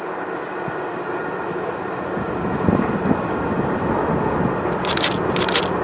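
Diesel locomotive with the train's distributed power, a GE AC4400CW-type unit, running as it rolls past with its train, a steady low drone growing louder about halfway through. There are two short hisses near the end.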